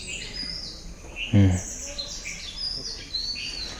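Birds chirping, a steady string of short high calls and whistles, with one brief human vocal sound about one and a half seconds in.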